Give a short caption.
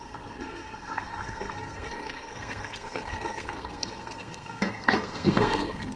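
Potato and beef curry sizzling and bubbling in ghee in an aluminium pot as it is fried down to dry out its water.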